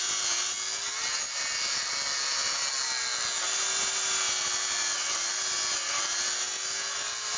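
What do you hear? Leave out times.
Electric angle grinder with an abrasive disc cutting through a rusted steel head bolt on a cast-iron cylinder head, a loud steady grinding whine.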